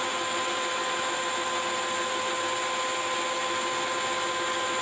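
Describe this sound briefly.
Metal lathe starting up.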